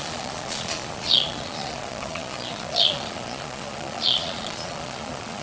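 A bird calling: a short, high chirp that falls in pitch, repeated four times about every one and a half seconds.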